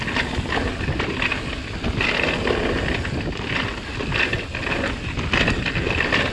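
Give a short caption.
Mountain bike ridden fast over a dirt singletrack: wind buffeting the microphone, tyres on loose dirt, and the bike rattling and knocking over bumps.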